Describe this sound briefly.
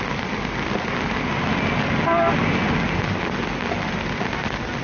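Steady hiss and crackle of an old film soundtrack.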